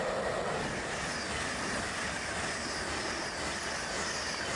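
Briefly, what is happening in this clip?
An electric multiple unit pulling out, its traction motors whining in several tones that rise slowly in pitch as it picks up speed.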